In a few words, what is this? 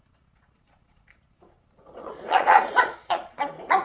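dog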